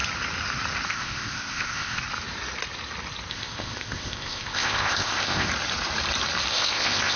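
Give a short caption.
Hot fat sizzling in a large wok as fried lamb pieces are lifted out with a wire skimmer, dripping.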